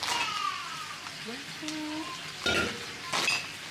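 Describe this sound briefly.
Rummaging in a cloth tote bag of groceries: plastic snack packaging rustling and crinkling in several short bursts.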